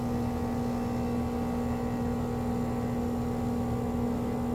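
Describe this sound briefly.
Air-conditioner outdoor condensing unit starting in cooling mode, with its top airflow restricted by a charging jacket.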